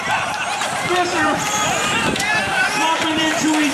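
Mostly voices: excited race-call speech with other people talking around it.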